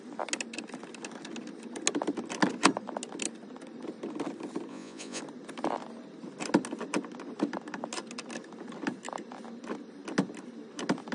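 Irregular metallic clicks and clinks of small hardware and hand tools being handled while steering-wheel hub bolts are fitted.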